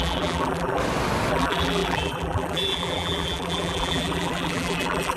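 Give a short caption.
Busy city street traffic of auto-rickshaws, motorcycles and buses, a steady din of engines with vehicle horns tooting many times throughout, and background voices.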